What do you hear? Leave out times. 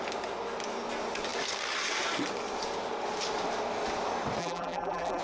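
Aluminium foil lining a baking tray crinkling as the tray is handled, lifted and carried to the oven.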